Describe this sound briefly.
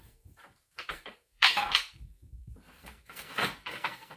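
Wooden boards and scrap pieces being picked up, knocked together and set against a stack.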